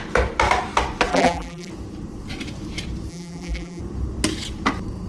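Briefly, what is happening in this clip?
Kitchen utensils and containers knocking as a knife, a small bowl and a plastic tub are handled: a quick run of about ten sharp clicks and taps.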